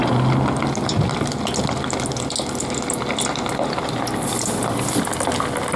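Starch-coated pieces of morwong deep-frying in a pot of hot oil: a steady bubbling hiss with frequent crackling pops, as more coated pieces are dropped in.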